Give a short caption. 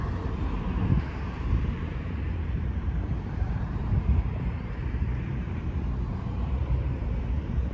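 City street ambience: a steady wash of car traffic on a wide multi-lane road, with a few faint clicks.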